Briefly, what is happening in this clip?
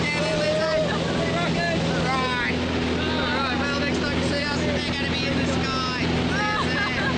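Steady drone of a single-engine light aircraft's piston engine and propeller, heard from inside the cabin, with people talking over it.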